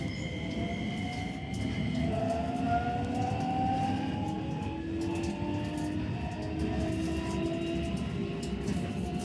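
Keisei 3100-series electric train accelerating from a station, heard from inside the car: the inverter-driven traction motors whine in several tones that rise in pitch one after another over a steady rumble of wheels on rail. Two high steady tones stop about two seconds in as the whine changes.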